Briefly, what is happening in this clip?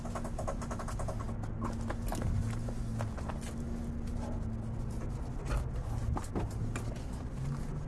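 Scattered light clicks and taps of hand tools being worked on a carburetor, over a faint low hum.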